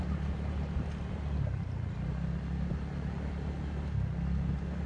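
TVS Ntorq 125 scooter's single-cylinder engine running steadily as it is ridden along a dirt track, a low even drone with little change in speed.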